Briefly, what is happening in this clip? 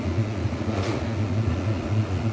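A steady low mechanical hum with a faint hiss, unchanging throughout.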